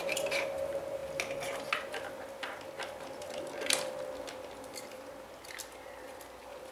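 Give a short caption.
Water sloshing and splashing in a plastic tub as plastic clothespins are swished through it, with scattered sharp clicks and knocks.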